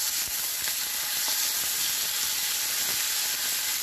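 Thin strip loin steaks sizzling steadily in hot oil in a non-stick frying pan, with a few faint clicks as a fork turns them over.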